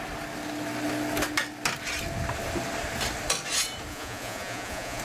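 Conveyor machinery running with a steady hum, with a few scattered sharp metallic clinks and knocks.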